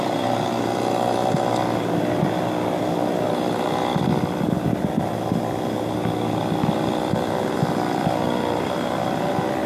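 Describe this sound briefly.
Chainsaw idling steadily.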